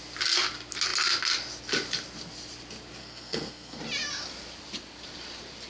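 Domestic cat making a few short calls, among scattered clicks and taps; the loudest sound is a brief burst about half a second in.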